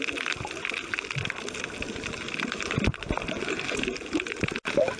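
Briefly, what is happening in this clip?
Underwater sound heard through a snorkeler's camera: water sloshing and bubbling against it, with many scattered clicks and crackles and a few brief muffled voice-like sweeps.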